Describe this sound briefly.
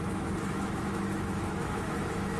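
Steady, loud drone of a train running through a tunnel, heard from the driver's cab: rail and running-gear noise with a constant low hum from the traction equipment.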